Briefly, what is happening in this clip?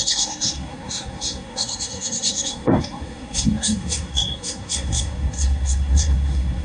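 Pencil scratching on paper while shading.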